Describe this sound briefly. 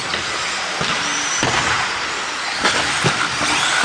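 Electric motors of 1/10-scale 2WD racing buggies, Associated RC10B4s, whining as they rise and fall in pitch, over the hiss of tyres on turf. Several sharp clacks come from the buggies at intervals.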